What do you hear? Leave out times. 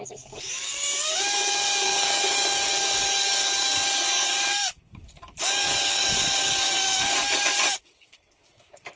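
Cordless drill boring holes through a snowmobile's chainsaw-holder mounting brackets.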